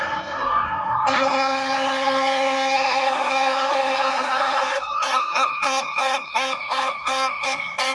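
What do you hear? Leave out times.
Fire engine siren, loud: a falling whine.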